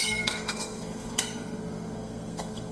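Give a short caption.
Dishes and utensils clinking and knocking against a glass blender jar a handful of times as cooked tomatoes are added to it. One clink rings briefly. A steady faint hum runs underneath.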